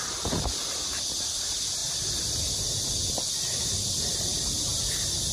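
Steady high-pitched chorus of insects buzzing, with a few short dull knocks about half a second in.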